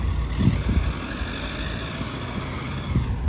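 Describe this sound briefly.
Street traffic: a Ford Tourneo Connect van drives away ahead while an SUV approaches from the other direction, engines and tyres running with a steady low rumble.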